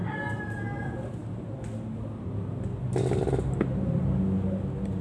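A rooster crowing in the background, once near the start and again near the end, over a steady low hum. A short rustling noise comes a little past halfway.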